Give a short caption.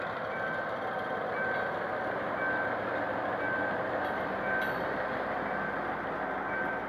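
GM G22W diesel locomotive and its passenger coaches rolling past a level crossing.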